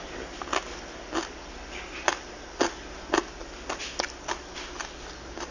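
Someone eating: about a dozen faint, sharp, crisp clicks and crunches come at irregular intervals over near silence.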